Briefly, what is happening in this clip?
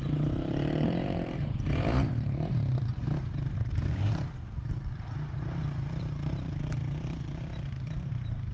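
Motorcycle engines running and revving on a dirt track, rising in pitch a few times, with scattered clattering.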